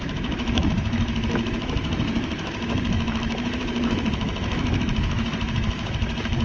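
Small Mercury outboard motor running steadily at trolling speed, a constant even hum.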